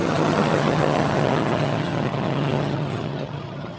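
Old pickup truck driving by on a gravel road: engine running with a steady rush of tyre and road noise. The engine note drops to a lower pitch about a second in.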